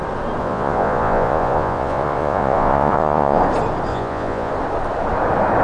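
Jet engines of a Boeing 777-300 on final approach at low approach thrust, landing gear down: a steady rushing jet noise that swells about halfway through and again near the end.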